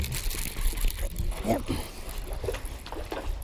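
Hooked bass thrashing at the water's surface as it is fought to the boat: a run of irregular splashes and sloshing.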